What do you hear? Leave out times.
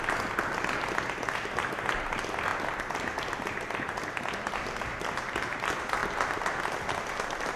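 Audience applauding, breaking out suddenly and continuing steadily.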